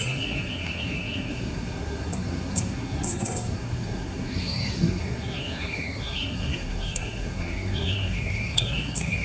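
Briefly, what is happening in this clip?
Several birds calling and chirping over steady background noise.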